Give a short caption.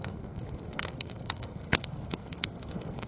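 Fireplace fire crackling: a steady low rumble under frequent, irregular sharp pops and snaps.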